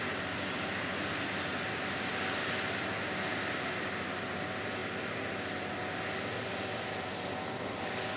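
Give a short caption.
New Holland T8.330 tractor's six-cylinder diesel engine running steadily under load as it pulls a reversible plough through heavy wet soil, slowly fading.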